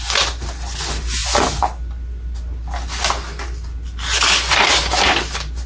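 Paper pages of a handmade journal rustling as they are turned and smoothed by hand, in two bouts: one in the first two seconds and another about four and a half seconds in.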